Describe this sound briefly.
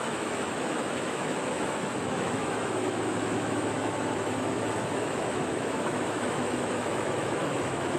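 Rushing, churning water in a wild-water river slide channel, heard by a rider floating down it. It is a loud, steady rush that does not let up.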